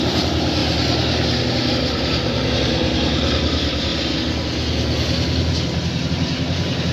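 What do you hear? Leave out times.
Sri Lanka Railways Class S13 diesel multiple unit passing slowly at close range: its diesel engines give a steady low drone under the rumble and clatter of the wheels on the rails.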